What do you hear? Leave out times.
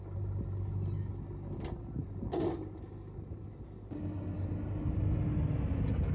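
Heavy diesel engine running.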